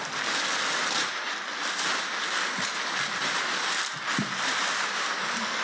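Clear plastic sheeting crinkling and rustling, with many sharp crackles, as it is handled and pulled down off the body.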